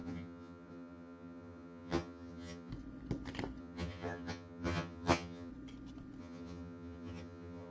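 Trading cards being handled and set down on a tabletop: scattered light taps and clicks, the sharpest about five and a half seconds in, over a faint steady hum.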